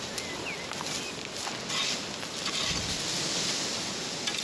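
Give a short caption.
Rustling and crackling of thin fence netting being handled and tied to posts.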